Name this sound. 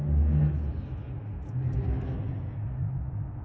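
car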